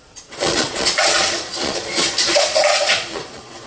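Ice clattering out of a refrigerator's door ice dispenser, starting about half a second in and running on in uneven rattling spurts.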